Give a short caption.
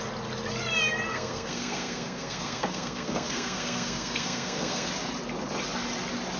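Water spraying from a handheld shower head onto a cat being bathed. The cat meows repeatedly, in short wavering calls.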